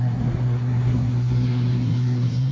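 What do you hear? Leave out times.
Jet ski engine running at a steady speed over the hiss of rushing water.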